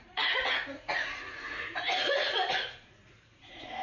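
A child coughing, several loud, harsh bursts over the first three seconds, then it stops.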